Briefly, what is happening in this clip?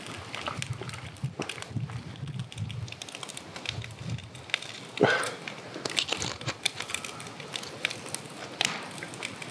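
A drink poured from a metal container into a pint glass, with liquid sloshing and splashing. Sharp clicks and knocks sound on and off throughout.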